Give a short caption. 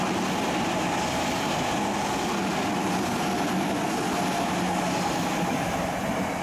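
Electric commuter train passing alongside the platform.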